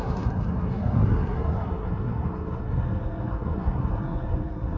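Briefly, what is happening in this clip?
Steady low rumble of wind buffeting the microphone.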